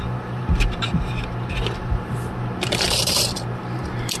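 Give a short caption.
Metal binder clips being clipped onto and adjusted on a small MDF dollhouse bench: a few sharp clicks scattered among the rubbing and scraping of handling, with a longer rub late on. A steady low hum runs underneath.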